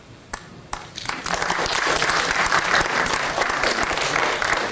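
Audience applauding: a few scattered claps at first, then the whole room joins in about a second in, and the applause stays loud and steady.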